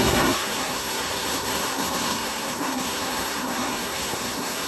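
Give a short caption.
Small ethanol/gaseous-oxygen liquid-fuel rocket engine test firings: a loud, steady rushing hiss that starts and stops abruptly, three separate burns cut back to back.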